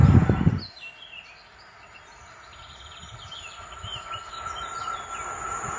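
Birds chirping over the faint, steadily growing rumble of an approaching train, an EP09 electric locomotive hauling an express. A loud low rumble cuts off abruptly about a second in.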